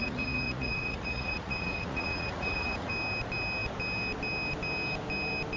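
Pedestrian crossing signal beeping fast, about three short high beeps a second: the walk tone that sounds while the green walking figure and countdown are lit. Under it runs a steady rush of traffic noise.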